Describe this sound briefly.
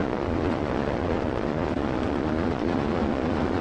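Steady rushing of a mountain river, an even wash of water noise that does not change.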